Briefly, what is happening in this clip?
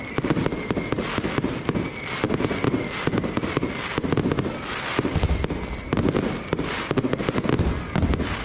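Aerial fireworks display in full barrage.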